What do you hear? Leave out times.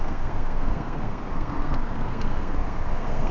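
Bicycle ride outdoors with a steady low rumble of wind on the microphone.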